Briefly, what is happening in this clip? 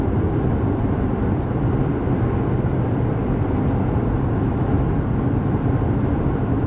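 Steady running noise of a local passenger train at speed, heard from inside the car: an even rumble with no breaks or changes.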